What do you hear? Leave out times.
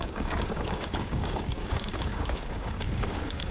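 Mountain bike ridden down a dirt singletrack: tyres running over dirt, rocks and roots with a low rumble, and the bike rattling and clattering with many small clicks.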